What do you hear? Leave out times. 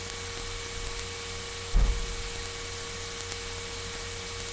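Steady electrical hum with a thin, even whine over faint hiss, as picked up by a webcam's built-in microphone.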